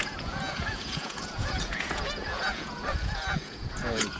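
A flock of geese honking and cackling, many short calls overlapping, with a louder, longer honk near the end.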